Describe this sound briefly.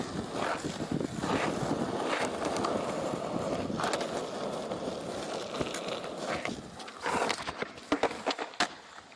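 Skateboard wheels rolling on rough asphalt, with several sharp clacks of the board hitting the pavement. The audio cuts abruptly a couple of times as clips change.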